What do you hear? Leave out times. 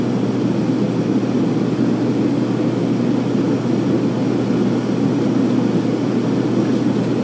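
Steady cabin noise of a regional airliner in its climb after take-off: engine and airflow rumble with a constant low hum, growing slightly louder over the stretch.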